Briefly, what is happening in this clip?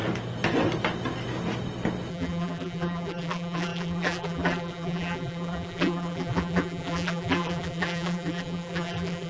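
Metal spatulas chopping and scraping a freezing Fanta ice cream mixture on a steel cold plate: irregular sharp taps of the blades striking the plate among scraping strokes, over a steady low hum.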